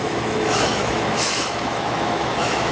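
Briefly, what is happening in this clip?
Heisei Chikuho Railway 400-series diesel railcar approaching and pulling into a station, growing steadily louder.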